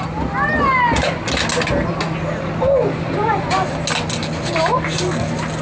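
Distant voices of players and spectators calling out across an open football field, with a few sharp clicks and a steady low hum underneath.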